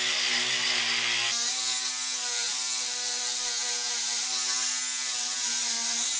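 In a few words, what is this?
angle grinder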